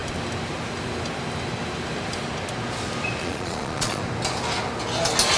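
Steady background hum, with a few light metallic clicks and rattles near the end as casing bolts are turned by hand into a centrifugal pump's casing.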